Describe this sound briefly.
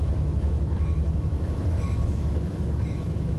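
EMD F59PH diesel locomotive rolling slowly through station trackwork, heard from the cab. Its engine and wheels give a heavy low rumble, and the wheels click steadily over rail joints with a thin squeal from the wheels.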